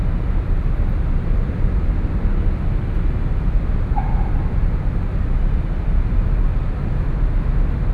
Chung Shan Creative Hub, Taipei - in the square
Sitting in the square, Environmental sounds, Traffic Sound, Binaural recordings, Zoom H4n+ Soundman OKM II
Taipei City, Taiwan, 6 February